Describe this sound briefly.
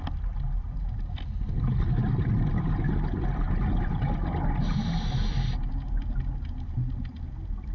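Scuba diver breathing through a regulator underwater.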